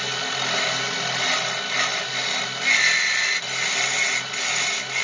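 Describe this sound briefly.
A wood lathe spinning a small wooden cylinder while a hand-held turning tool cuts into it: a scraping, hissing cut broken by many short gaps.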